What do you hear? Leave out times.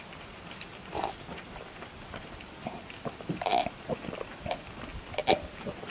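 Person eating hot pot: quiet chewing and mouth sounds, with a few small clicks and knocks.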